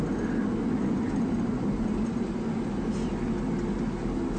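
Engine and road noise inside the cab of a moving small truck: a steady low drone with no change in pace.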